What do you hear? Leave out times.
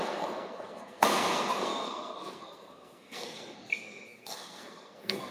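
Badminton rally: rackets striking a shuttlecock.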